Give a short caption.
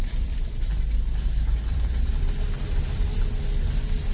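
Tata Tiago hatchback driving slowly over a rutted, muddy dirt track, heard from inside the cabin: a steady low rumble of engine, tyres and suspension.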